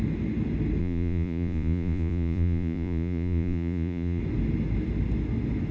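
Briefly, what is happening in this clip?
Cabin noise of a Boeing 737-800 taxiing.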